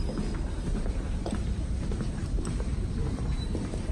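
Footsteps on a hard, polished corridor floor, about two steps a second, over a steady low rumble from the handheld phone's movement.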